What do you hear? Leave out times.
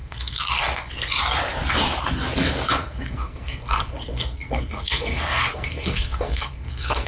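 Biting into and chewing a stacked sandwich of breaded fish, breaded chicken and beef patties, with irregular crunching of the crisp breading.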